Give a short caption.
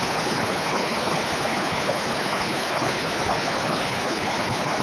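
Shallow forest creek rapids running over boulders: a steady rush of water.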